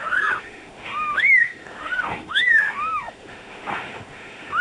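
Newborn kittens mewing: short, high cries that rise and fall in pitch, repeated every half second to a second, with two kittens sometimes crying at once.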